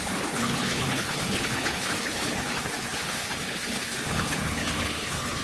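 Small stream trickling steadily.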